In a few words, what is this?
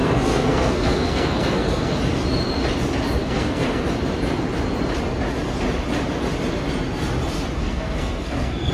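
subway train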